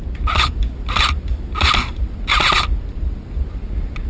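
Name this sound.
airsoft gun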